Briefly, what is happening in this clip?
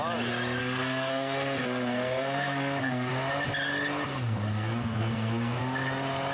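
Holden VS Calais doing a burnout: its engine is held at high revs while the rear tyres spin and squeal.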